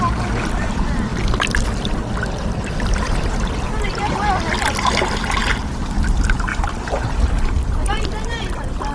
Ruifang, New Taipei City - Beach playing in the water
Ruifang District, New Taipei City, Taiwan, 12 July 2012